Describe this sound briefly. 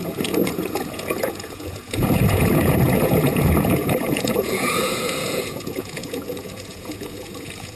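Scuba diver breathing through a regulator, heard underwater: a short hiss on each inhale.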